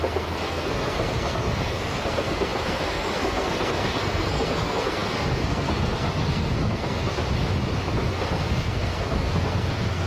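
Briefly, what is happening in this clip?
Diesel-hauled container freight train passing.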